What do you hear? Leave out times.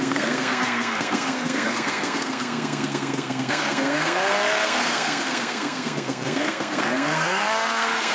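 Engine running and being revved up and down over and over.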